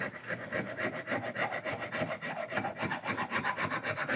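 Machinist's scraper scraping surface rust off the steel iron of a Stanley No. 1 hand plane in quick, short strokes, several a second, with light pressure.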